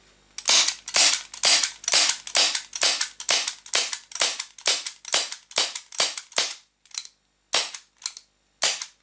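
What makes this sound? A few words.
airsoft pistol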